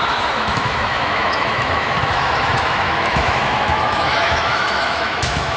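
Volleyball rally in a large echoing gymnasium: a few sharp slaps of the ball being served and played, over a steady din of players' and spectators' voices.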